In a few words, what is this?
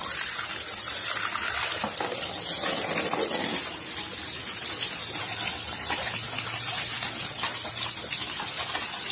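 running water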